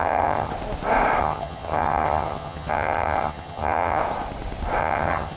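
A person breathing hard, about one breath a second.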